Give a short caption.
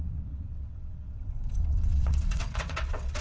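Excavator working with a loud low rumble.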